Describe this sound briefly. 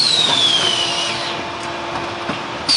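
Terrazzo floor tile press cycling: a steady machine hum with clanks and knocks.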